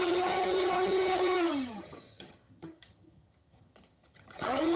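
Electric hand mixer whisking egg whites and sugar for meringue in a metal bowl, running steadily. About two seconds in it is switched off and its pitch falls as it winds down; after a short pause with a few light clicks it is switched back on and spins back up to speed near the end.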